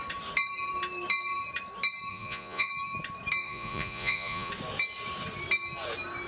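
Amtrak Pacific Surfliner train pulling slowly into the station past the platform, its bell ringing at about three strokes a second over the rumble of the cars. The bell stops about five and a half seconds in.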